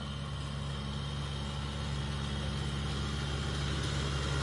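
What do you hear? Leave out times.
Farm tractor engine running steadily as it pulls a rotary tiller through the soil.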